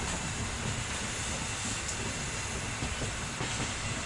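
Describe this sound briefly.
Passenger train running on the rails, heard from inside the coach at an open window: a steady low rumble of wheels on track, with a few irregular sharp clacks as the wheels cross track joints.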